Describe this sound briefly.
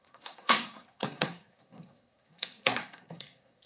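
Hard 3D-printed plastic housing parts and small metal screws being handled and fitted together on a tabletop: irregular clicks, knocks and clatter.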